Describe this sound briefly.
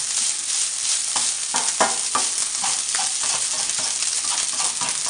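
Egg fried rice sizzling in a nonstick frying pan while a spatula stirs and turns it, scraping and tapping against the pan.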